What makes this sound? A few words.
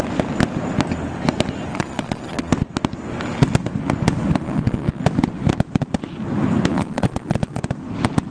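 fireworks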